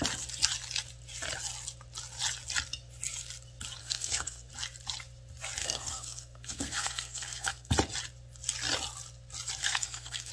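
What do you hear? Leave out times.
Grated cassava dough with spice paste, spring onion and chopped chilli being mixed together.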